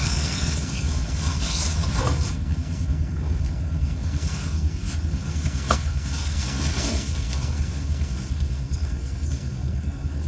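A steady low rumble, with a few faint, sharp clicks or snaps about two, five and a half and seven seconds in, as a Komodo dragon tears at a dead goat's carcass.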